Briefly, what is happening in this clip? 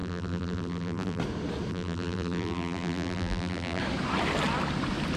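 Steady low rumble with shallow river water sloshing and splashing around a wading angler's legs and hands.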